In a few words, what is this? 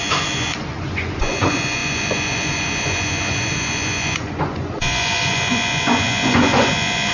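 electrical hum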